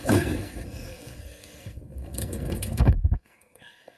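Handling noise from a phone being moved around under a car: rubbing and scraping with a sharp knock about a third of a second in and a louder one about three seconds in, then it goes almost silent for the last second.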